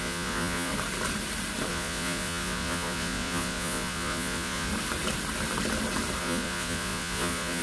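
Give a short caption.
Kitchen sink tap running a thin stream into a full metal pot, the water splashing in a steady, even rush used as white noise to calm a baby.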